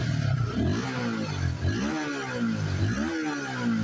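Honda Sonic 150R's single-cylinder four-stroke engine revved in several quick throttle blips, the pitch rising sharply and falling back toward idle each time. These are test revs after a top-end rebuild (rebored cylinder, oversize piston), checking that the engine no longer smokes at high throttle.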